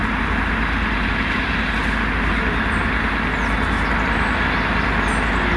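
Steady low engine hum of parked fire trucks idling, with a few faint high bird chirps over it.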